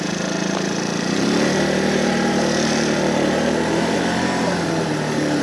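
Wolf Islander scooter's small engine running, growing a little louder about one and a half seconds in as the throttle opens slightly.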